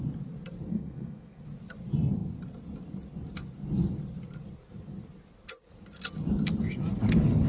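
Sharp metallic clicks and taps of a U-joint being pressed into a driveshaft yoke, with two louder clicks near the end, over a low, uneven rumble.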